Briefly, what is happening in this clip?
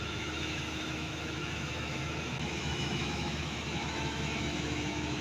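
CAT tracked excavator's diesel engine running steadily as the boom and bucket swing.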